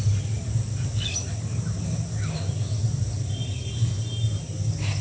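A steady low hum with a few short, faint high chirps over it, including a brief trill about three and a half seconds in.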